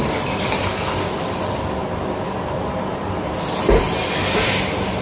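Stew sauce being spooned and poured from the pot into a serving dish, a soft liquid sound that grows stronger about three and a half seconds in, with one sharp knock of the utensil against the pot shortly after.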